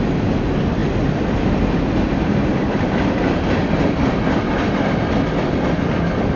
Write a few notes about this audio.
CSX Freight train passing recorded with H4n Zoom